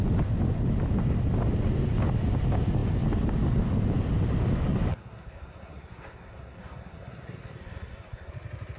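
Motorcycle riding at road speed: steady wind rush over the microphone with the engine underneath, cut off suddenly about five seconds in. Then a dirt bike's engine at low revs pulls up close, its exhaust pulsing evenly and getting louder near the end.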